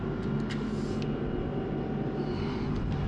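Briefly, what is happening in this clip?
Steady low machine hum, with a few faint clicks and rubs as a hand handles the window frame and sash.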